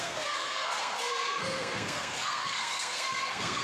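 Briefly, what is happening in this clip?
Basketball dribbled on a hardwood gym court, with repeated bounces, under the steady chatter and shouts of a crowd in the gymnasium.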